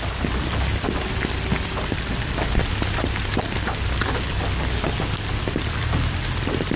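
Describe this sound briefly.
Rain falling on a wet, leaf-strewn asphalt road: a steady hiss with many separate drops ticking close by, a few of them louder than the rest.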